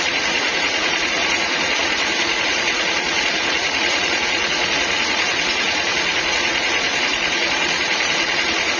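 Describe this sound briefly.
Band sawmill running steadily, its motor and blade giving a constant mechanical sound that does not change.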